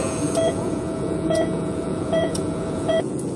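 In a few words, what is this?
patient monitor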